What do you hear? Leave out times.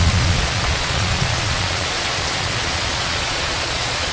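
Heavy rain pouring steadily.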